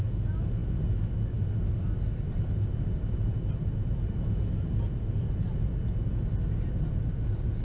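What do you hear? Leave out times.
Boeing 737-700's CFM56-7B engines at takeoff thrust, heard inside the cabin over the wing.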